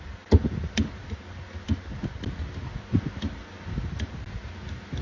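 A domestic cat purring close to the microphone: a steady low rumble, with scattered soft clicks and taps. It starts after a brief silence near the start.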